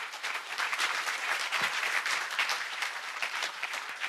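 Audience applauding: many hands clapping in a dense patter that builds over the first second, holds steady, and tapers off near the end.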